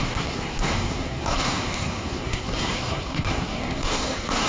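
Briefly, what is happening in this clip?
Badminton rally.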